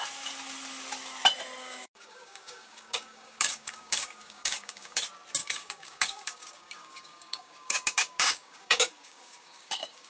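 Chicken wings sizzling as they simmer in sauce in a steel wok. After a cut, a spatula scrapes and clacks against the wok as the wings are turned, with a few louder metal clanks near the end as a metal lid is set on.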